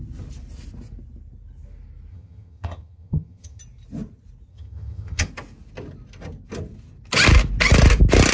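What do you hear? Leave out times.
Socket ratchet wrench tightening the lower mounting nut of a new front shock absorber.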